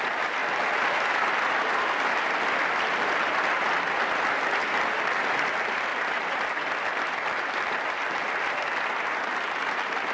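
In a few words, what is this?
crowd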